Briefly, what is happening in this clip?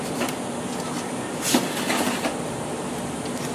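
Red plastic cups being pulled from a stack and set into the pockets of an EPS foam planter: a few light clicks and knocks.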